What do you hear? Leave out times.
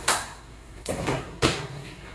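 Ceiling return-air vent grille being pushed shut over a fresh air filter and secured.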